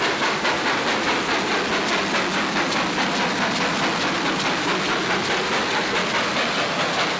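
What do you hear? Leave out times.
GWR Saint class 4-6-0 No. 2999 'Lady of Legend', a two-cylinder steam locomotive, working hard with its train.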